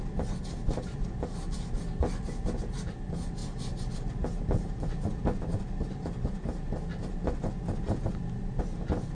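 Flat paintbrush scrubbing oil paint onto a painting panel in many short, irregular scratchy strokes, over a steady low hum.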